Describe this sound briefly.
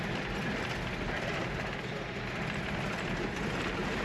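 Toyota LandCruiser 80 Series driving on soft beach sand, heard from inside the cabin: a steady engine drone over tyre and body noise, with scattered small knocks and rattles.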